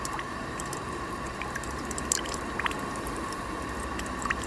spare dops from a fountain in a public park